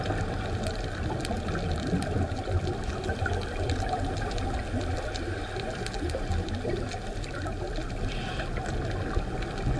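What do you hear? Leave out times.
Scuba diver's exhaled bubbles heard underwater through the camera housing.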